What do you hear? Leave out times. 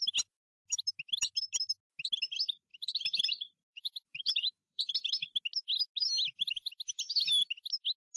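European goldfinch singing.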